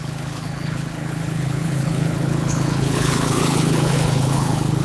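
A motor vehicle's engine passing, with a steady low hum. It grows louder to a peak about three and a half seconds in, then eases off.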